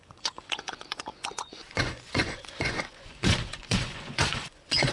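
A series of sharp woody knocks and cracks as a sapling stump is broken and worked loose at its base: light clicks at first, then stronger blows about two to three a second from about two seconds in.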